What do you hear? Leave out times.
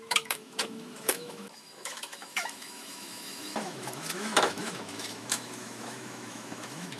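Car body repair work.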